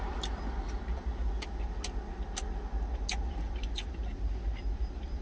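Truck engine idling, a steady low rumble, left running after high-speed driving so the hot engine can cool down rather than being shut off. A scatter of small sharp clicks sounds over it at irregular intervals.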